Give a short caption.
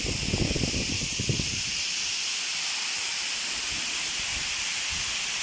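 Steady rushing hiss of a waterfall.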